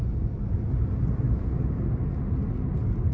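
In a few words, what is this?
car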